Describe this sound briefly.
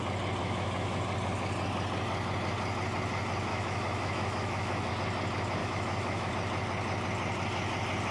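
Alsthom AHK diesel-electric locomotive's engine idling close by: a loud, steady drone with a deep hum.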